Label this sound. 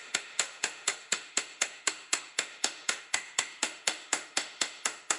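hammer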